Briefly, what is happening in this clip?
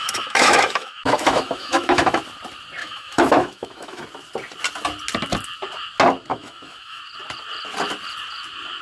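Broken corrugated fibre-cement roof sheets clattering and crashing as they are thrown down and stacked, with about half a dozen loud crashes and smaller knocks between them. Under it, a steady high chorus of calling creatures.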